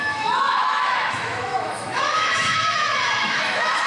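High-pitched voices shouting two long, drawn-out calls in a gym during a volleyball rally, over crowd noise, with the ball being struck.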